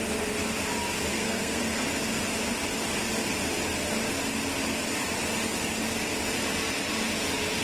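Steady, loud machine noise, a continuous hiss with a rumble beneath it, with faint short tones coming and going.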